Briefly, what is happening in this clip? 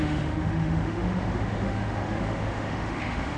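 Steady low hum of a running motor vehicle engine.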